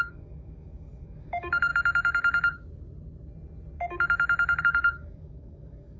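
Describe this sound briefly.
Smartphone alarm going off.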